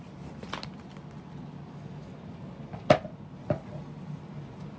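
Gift box and cloth dust bag being handled: a few light clicks, then two sharp knocks about half a second apart near the middle, the first the louder, over a steady low hum.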